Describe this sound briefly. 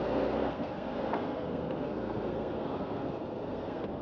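Hero XPulse 200 4V motorcycle's single-cylinder engine running steadily as the bike is ridden.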